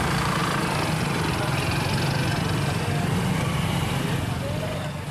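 An engine running steadily under the chatter of a crowd of people, fading out near the end.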